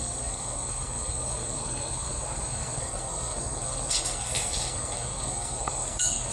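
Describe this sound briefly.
Steady chorus of insects, crickets by the sound, chirring at a single high pitch. Under it sits a low steady rumble from the stopped freight's diesel locomotives idling.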